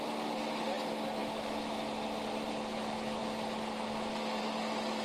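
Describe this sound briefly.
Light propeller aircraft's engine running steadily in cruise, heard from inside the cabin: a constant hum on one low pitch over a loud rush of air.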